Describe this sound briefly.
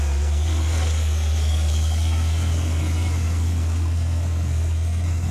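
Diesel engine of a Hino 500 tanker truck running with a loud, steady low drone as it turns through a steep hairpin bend close by.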